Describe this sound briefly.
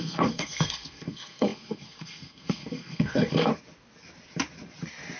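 Roti dough being patted and slapped out by hand on a wooden board, with knocks on the wood.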